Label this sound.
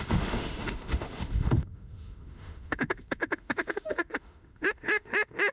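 duck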